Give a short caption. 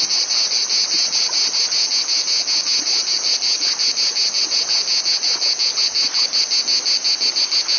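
Dense chorus of periodical cicadas: a loud, steady, high-pitched buzz with a fast, even pulsing.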